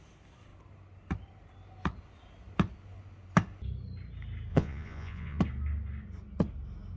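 Seven sharp strikes in a steady rhythm, about one every three-quarters of a second. A low rumble rises underneath from about halfway through.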